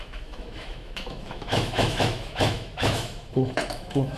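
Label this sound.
footsteps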